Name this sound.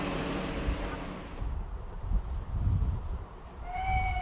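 steam whistle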